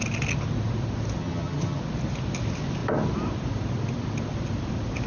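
Scissors trimming felt: a few faint snipping clicks near the start, then a single louder click about two and a half seconds in, over quiet room tone.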